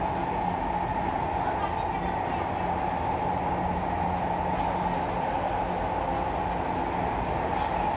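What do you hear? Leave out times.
Interior running noise of an SMRT Kawasaki-Sifang C151B metro train travelling between stations.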